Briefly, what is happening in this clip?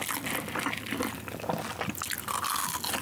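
Biting into a fried cheese ball and chewing it.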